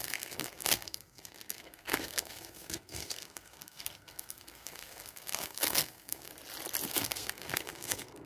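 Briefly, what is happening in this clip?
A thin, clear plastic sleeve crinkling and crackling as hands handle it over glossy paper magazines, with the paper rustling too; the crackles come irregularly throughout.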